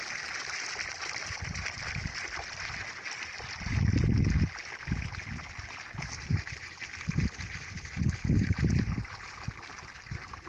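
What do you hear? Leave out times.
Steady hiss of running water.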